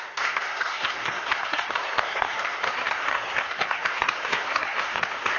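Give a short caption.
Theatre audience applauding.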